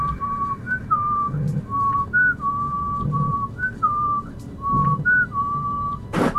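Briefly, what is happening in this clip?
A person whistling a slow tune of short stepped notes.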